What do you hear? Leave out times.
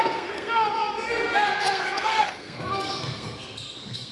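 Basketball shoes squeaking sharply on a hardwood court during play, with a ball bouncing, in an echoing gym.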